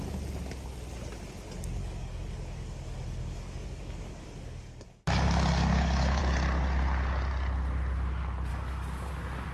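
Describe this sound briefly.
Range Rover Sport's engine running as it wades through a shallow river, with water washing and splashing around the wheels.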